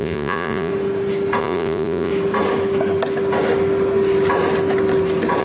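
Regular knocking, about one knock a second, over a steady hum.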